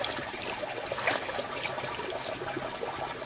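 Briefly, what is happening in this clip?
Water trickling steadily, with scattered small clicks.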